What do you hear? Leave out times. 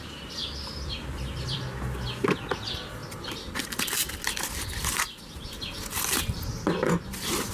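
Plastic packaging being handled: bags crinkling and tearing, with irregular sharp clicks and knocks of hard plastic parts and hose connectors as a garden hose set is unpacked and fitted together.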